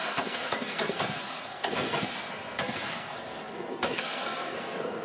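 Several AR-15-style carbines firing at once on a firing line: a rapid string of overlapping shots that starts together and goes on without a break, with a few louder cracks standing out, the sharpest about four seconds in.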